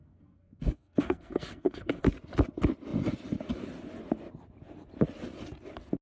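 A cat licking and rubbing its face against a phone held right at its face, its tongue, nose and fur scraping on the microphone in irregular clicks and rubs. The sounds start about half a second in and cut off suddenly near the end.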